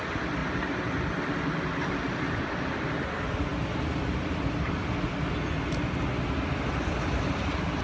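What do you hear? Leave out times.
Grove mobile crane's diesel engine running at a steady drone while it lifts the walkway span.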